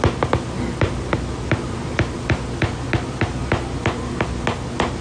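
Stylus tip clicking on a tablet screen during handwriting: a string of sharp, light taps, about three to four a second at an uneven pace.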